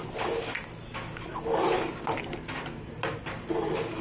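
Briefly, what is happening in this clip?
Metal ladle stirring thick dal and mutton curry in a metal pot, scraping and knocking against the sides at irregular intervals over a steady low hum.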